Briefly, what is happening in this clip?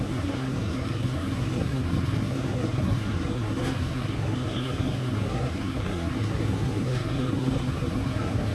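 Steady low mechanical hum that does not change, with a few faint light clinks of steel tableware.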